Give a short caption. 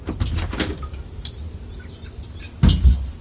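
High, steady insect trill, such as crickets, over scattered knocks and handling noise.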